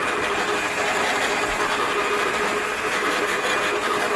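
Countertop electric blender running at a steady speed, whirring with a constant motor hum as it blends a runny orange spice mixture for rendang.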